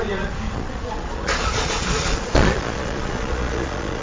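A vehicle engine running steadily, with faint voices over it, a brief rush of hiss in the middle and one sharp thump about two and a half seconds in.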